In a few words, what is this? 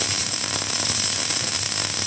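welder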